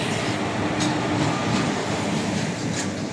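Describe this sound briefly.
Twin WAG-5HA electric locomotives and a rake of BLC low-platform container flat wagons rolling past close by: a steady loud rumble of steel wheels on rail, with frequent sharp clicks as wheels cross rail joints.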